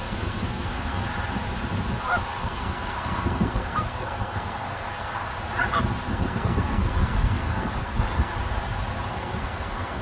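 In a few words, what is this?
goose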